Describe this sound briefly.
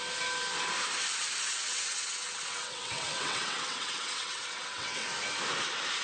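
Steam hissing steadily from Nickel Plate Road 765, a 2-8-4 Berkshire steam locomotive, with a thin steady whine running through the hiss.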